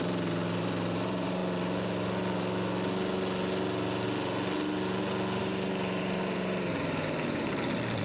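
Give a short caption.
V-8 engine of a classic pulling tractor running hard under load as the tractor drags a weight-transfer sled. The engine note holds steady for most of the pull.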